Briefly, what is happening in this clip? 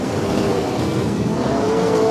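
Pack of 360 wingless sprint cars with V8 engines running laps on a dirt oval. The engines rise and fall in pitch as the cars pass one after another.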